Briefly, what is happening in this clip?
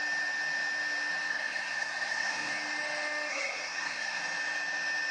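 Air-cooled spindle of a 4-axis CNC router running with a steady high whine while its bit cuts into a wooden cylinder turning on the rotary axis, over a continuous hiss of cutting.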